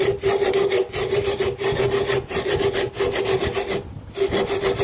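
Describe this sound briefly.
Curved-blade hand saw cutting through a turned wooden piece in rapid back-and-forth strokes, parting it off from the waste held in the lathe chuck. A steady hum runs under the strokes.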